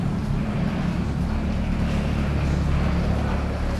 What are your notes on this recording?
pedestrians streaming through the underpass, the roar is an excavator operating above the ceiling of the underpass. there is a major constructions site around the traffic circle due to new tram station coming into existence.